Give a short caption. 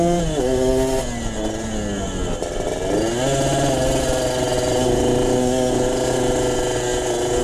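Yamaha RX-King's two-stroke single-cylinder engine through a B2M racing exhaust, heard while riding.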